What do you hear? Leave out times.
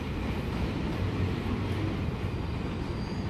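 R160 subway train pulling out of an elevated station and running along the elevated track.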